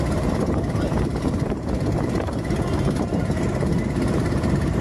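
Steady, loud drone of boat engines underway, mixed with the rush of water.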